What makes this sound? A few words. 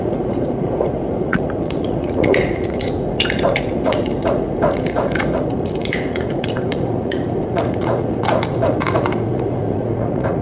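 cooking spray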